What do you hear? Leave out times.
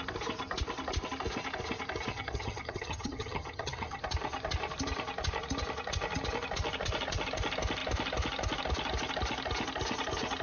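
Field Marshal Lister-type single-cylinder diesel engine running.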